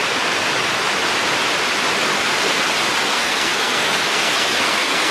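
Loud, steady rushing of running water, beginning abruptly and holding even throughout.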